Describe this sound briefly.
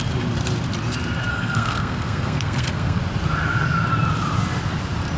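Baby macaque crying: four thin, wavering high-pitched cries.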